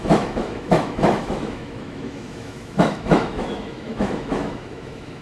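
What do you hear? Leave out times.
An out-of-service electric train rolling slowly through the station.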